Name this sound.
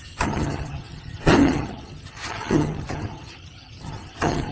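knocking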